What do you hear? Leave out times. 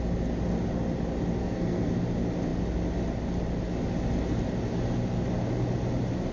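Cessna 172N's four-cylinder Lycoming engine and propeller droning steadily in cruise flight, heard from inside the cabin.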